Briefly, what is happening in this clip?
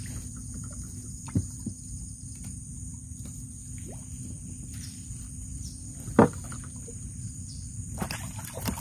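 A steady high insect chorus over low water and boat noise. Scattered knocks against a boat hull and small splashes come as a fisherman works his line over the side.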